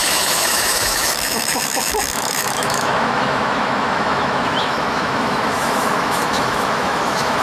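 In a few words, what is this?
fishing reel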